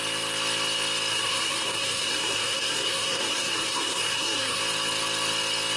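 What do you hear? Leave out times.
Pressure washer running steadily: a motor hum with an even high whine over the hiss of the water spray.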